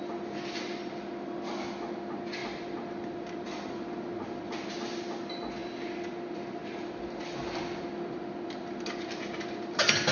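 Steady hum from a coin-operated bar slot machine, with faint scattered clicks. About nine and a half seconds in comes a brief, loud metallic clatter as a coin drops into the machine's coin slot, putting a euro of credit back on.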